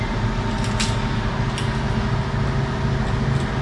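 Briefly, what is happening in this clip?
A few light metal clicks and clinks as a ball joint press and its nut and bolt are handled and unscrewed, over a steady low hum.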